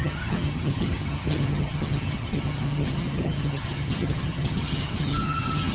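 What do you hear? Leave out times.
Intermodal container wagons of a freight train rolling past steadily, their wheels knocking over the rail joints.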